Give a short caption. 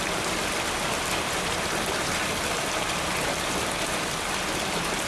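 Steady, even hiss with faint scattered ticks through it, like rain falling, with no change throughout.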